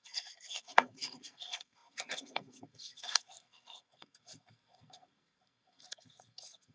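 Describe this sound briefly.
Plastic throttle-lever unit from a John Deere D155 lawn tractor being handled and pressed back together: a run of small plastic clicks, rubs and scrapes.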